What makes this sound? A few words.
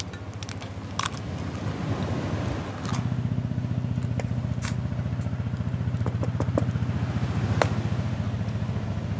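cooking pot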